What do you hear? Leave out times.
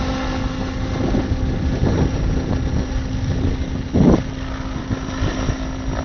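RC helicopter flying aerobatics: rotor blade noise and motor whine rising and falling in pitch as it manoeuvres and passes, with a few sharp thumps.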